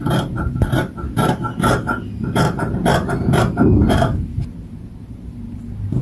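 Scissors cutting through folded crepe-viscose fabric: a run of snips, about two or three a second, that stops about three and a half seconds in.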